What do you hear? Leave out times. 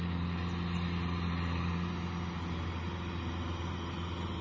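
Kubota tractor's diesel engine running steadily as it pulls a rotavator through a flooded rice paddy, growing louder as it comes closer.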